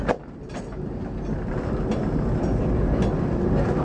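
Vintage Lisbon tram running on street rails, heard from on board: a steady low rumble with scattered clicks of the wheels over the track. A sharp knock comes just after the start, followed by a brief dip in level.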